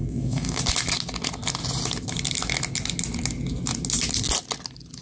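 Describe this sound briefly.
Foil Pokémon card booster pack being torn open and crinkled by hand, a run of sharp crackles.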